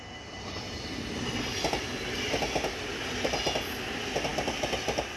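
NS DDZ double-deck electric passenger train passing at speed: a rising rush of wheel and rail noise with several groups of sharp clicks as the wheelsets run over the track, fading near the end.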